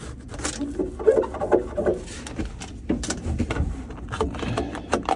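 Crinkling, rustling and light irregular clicks and taps as peel-and-stick sheet metal and foil duct tape are handled and pressed down by hand.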